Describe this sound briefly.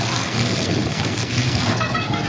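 Demolition derby pickup trucks' engines running and revving on a dirt arena, a steady low rumble under general crowd noise.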